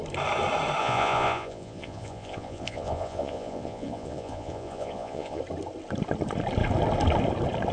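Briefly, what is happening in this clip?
Scuba breathing through a regulator, heard through an underwater camera housing.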